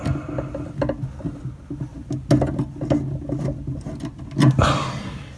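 Hands working wires and a metal electrical junction box overhead while a light fixture is screwed back on: scattered small clicks, taps and rustles, with a louder brief scrape about four and a half seconds in.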